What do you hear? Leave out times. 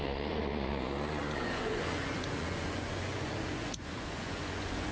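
Road traffic running alongside a moving bicycle, under a steady low rush of wind on the handlebar camera's microphone.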